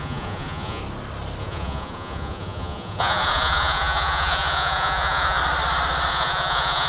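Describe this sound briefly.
Pressure-washer foam cannon spraying thick foam, a steady hiss over the low running hum of the pressure washer.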